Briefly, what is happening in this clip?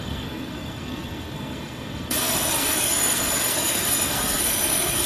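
Airbus A400M Atlas turboprop engines running, a steady drone heard first from inside the flight deck.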